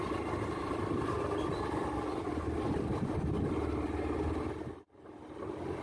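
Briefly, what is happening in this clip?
A motor vehicle's engine running steadily with road or wind noise.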